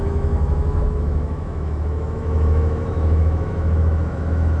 Sound effects > Vehicles
2007 New Flyer D40LFR Transit Bus (Voith transmission) (MiWay 0735)
I recorded the engine and transmission sounds when riding the Mississauga Transit/MiWay buses. This is a recording of a 2007 New Flyer D40LFR transit bus, equipped with a Cummins ISL I6 diesel engine and Voith D864.5 4-speed automatic transmission. This bus was retired from service in 2025. This specific bus has an odd-sounding transmission that produces a lower pitched noise when in 3rd gear, similar to the transmissions on Mosgortrans' LiAZ-5292 buses in Moscow. Mosgortrans bus 07343 sounds fairly similar to this clip of MiWay 0735.
bus, cummins, d40, d40lf, d40lfr, driving, engine, flyer, isl, mississauga, miway, new, public, ride, transit, transmission, transportation, truck, voith